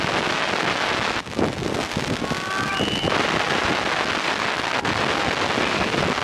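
Steady rushing wind noise on the microphone, with a brief faint high tone about three seconds in.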